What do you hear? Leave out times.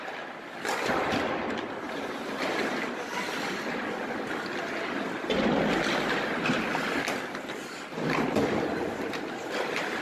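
Hockey skate blades scraping and carving on the ice in a few short swells, with several sharp clacks of sticks and pucks.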